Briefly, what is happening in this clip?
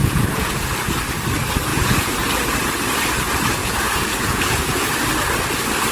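Jets of a large outdoor fountain splashing steadily into the basin as a constant rushing hiss.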